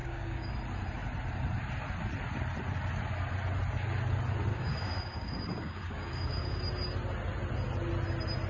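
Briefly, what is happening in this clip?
Scania heavy-haulage truck's diesel engine running at low speed as it pulls a long low-loader trailer past, with a steady low drone and a hiss of tyres on a wet road.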